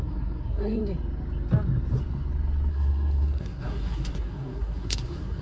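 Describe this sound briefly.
Car engine idling with a steady low hum.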